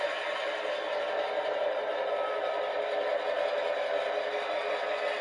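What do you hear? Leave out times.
Sound of an EMD GP9 diesel locomotive from the model's LokSound decoder speaker.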